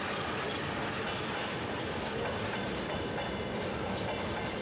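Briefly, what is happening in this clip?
Freight train of tank wagons rolling past behind VL60K electric locomotives: a loud, steady rumble of steel wheels on rail with a regular clacking over the rail joints.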